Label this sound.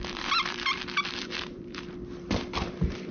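squeaky toy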